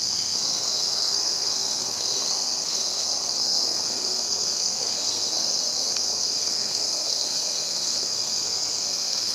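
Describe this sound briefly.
Steady insect chorus of crickets, a continuous high shrill.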